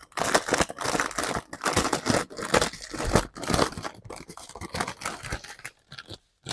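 Clear plastic packaging holding diamond painting drill packets crinkling and rustling as hands handle it, in irregular bursts that pause briefly near the end.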